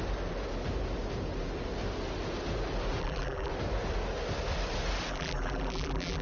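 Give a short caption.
Steady jet noise from an F-35A's single F135 turbofan as the fighter climbs away just after takeoff: a dense, even rush with no clear tone.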